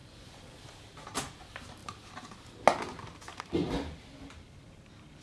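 Handling noise: a few sharp hard clicks and knocks, the loudest about three seconds in, with some rustling just after.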